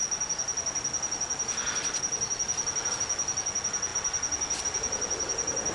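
Crickets chirping: a steady high-pitched trill pulsing about eight times a second, with a couple of faint clicks from handling small metal parts.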